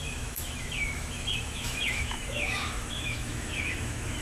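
A single sharp snip of bonsai scissors cutting a twig about half a second in, over birds chirping repeatedly and a steady low background rumble.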